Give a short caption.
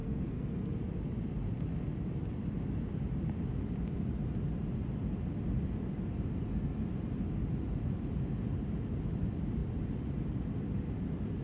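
Steady cabin noise of an Airbus A319 airliner on approach, heard from a window seat: an even drone of jet engines and rushing air, heaviest in the low range.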